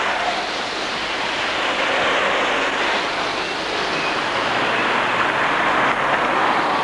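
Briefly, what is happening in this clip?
Cars driving slowly along a flooded road: a steady wash of tyres swishing through water, with engines running.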